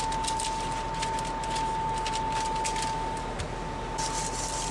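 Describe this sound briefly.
Soft crinkles and clicks of parchment paper and foil being handled while lemon slices are tucked under a whole scored tautog on a baking tray.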